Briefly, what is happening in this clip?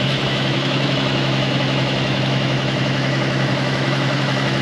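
AMC 258 straight-six idling at operating temperature, with its electric radiator cooling fan running: a steady rushing over the engine.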